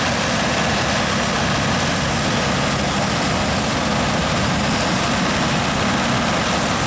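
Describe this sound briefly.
John Deere 2120 diesel tractor running steadily under load while driving a Massey Ferguson Sunshine 585 trailing combine harvester through its PTO. The tractor's engine drone is mixed with the constant whir of the combine's threshing machinery as it harvests wheat.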